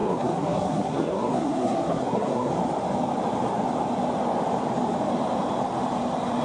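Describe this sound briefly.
A Direct Rail Services Class 66 diesel freight locomotive.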